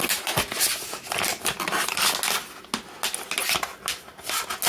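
A glossy plastic product pouch being torn open by hand: a run of crinkly rips and crackles, with a brief lull about two and a half seconds in.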